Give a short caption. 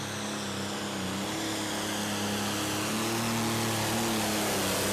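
White pulling tractor's engine running hard under full load as it drags the weight-transfer sled.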